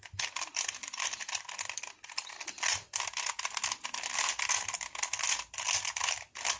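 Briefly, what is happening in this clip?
Plastic 3x3 Rubik's cube being turned by hand.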